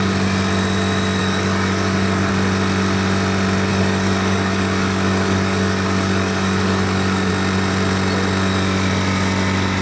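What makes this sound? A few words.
engine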